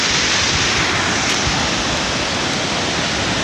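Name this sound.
stream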